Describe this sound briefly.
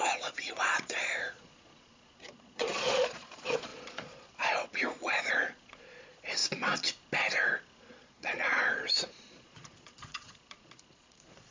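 Close-miked eating of crispy fried chicken.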